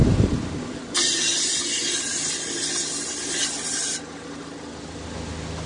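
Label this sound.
pressurized hiss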